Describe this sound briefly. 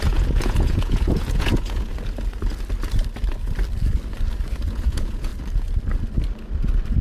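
Yeti SB6c mountain bike riding fast down a rough dirt trail: tyres rolling over roots and rocks, with irregular knocks and rattles from the bike as it bounces over the bumps. A heavy low rumble of wind and jolting runs underneath on the chest-mounted camera.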